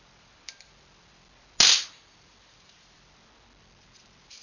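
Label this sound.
capacitor discharge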